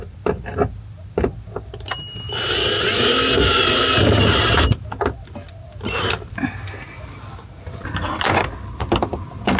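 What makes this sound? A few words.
cordless drill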